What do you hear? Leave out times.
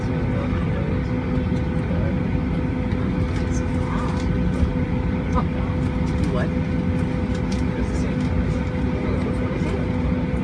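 Steady cabin noise inside a Boeing 737-900 being pushed back from the gate.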